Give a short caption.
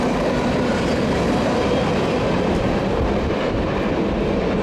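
A train rolling past at close range, the wheels of its cars clicking over the rail joints in a steady clickety-clack.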